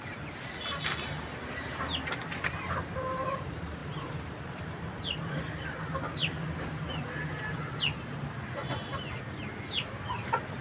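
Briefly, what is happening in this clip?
Chickens clucking quietly.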